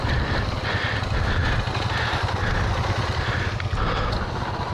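Motorcycle engines running at low revs, a steady low rumble with no revving.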